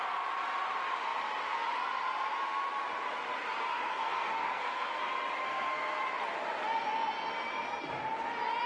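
Arena audience applauding and cheering steadily, with a long held tone wavering near one pitch over the clapping.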